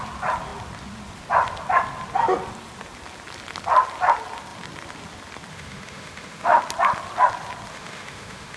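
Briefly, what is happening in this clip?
A dog barking in repeated bursts with pauses between them.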